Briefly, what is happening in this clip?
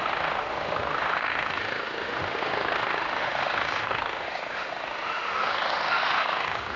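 Supermarine Spitfire PR XI's Rolls-Royce Merlin V12 engine running as the aircraft flies past on approach.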